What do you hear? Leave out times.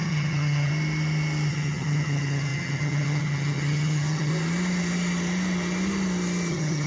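International pulling tractor's engine running flat out while hauling the sled; its pitch wavers up and down.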